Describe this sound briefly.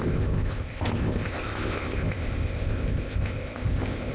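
Wind rushing over the microphone of a mountain bike descending a dry dirt trail, with the tyres rumbling over the dirt; a few knocks from bumps in the trail stand out now and then.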